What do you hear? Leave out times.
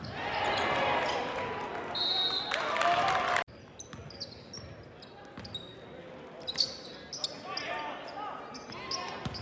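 Live game sound in a basketball gym: players and spectators calling out and shouting, with a basketball bouncing on the hardwood court now and then, all echoing in the large hall.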